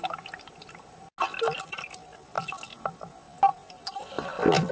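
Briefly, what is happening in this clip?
Water bubbling and sloshing heard through a submerged camera, with many small clicks and pops.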